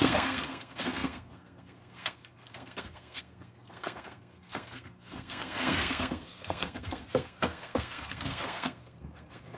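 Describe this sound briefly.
Crinkling rustle of a plastic wrapping bag being worked off a bookshelf speaker, in two longer bursts, with small knocks and taps of handling in between.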